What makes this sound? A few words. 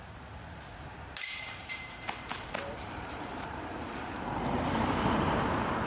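disc golf basket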